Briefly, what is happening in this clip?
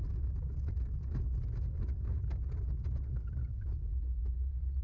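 Empty dump truck driving, a steady low rumble of the running truck.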